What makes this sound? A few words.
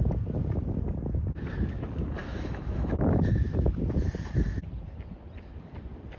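wind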